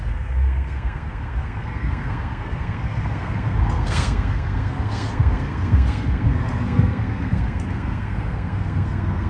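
A damp microfiber towel rubbing over a car's painted hood, a soft uneven rubbing over a steady low hum, with a few light clicks around the middle.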